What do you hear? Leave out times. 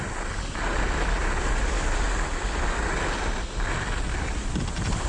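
Wind rushing over an action camera's microphone while skiing downhill, mixed with skis scraping over packed snow.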